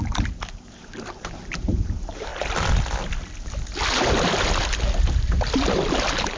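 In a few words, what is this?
kayak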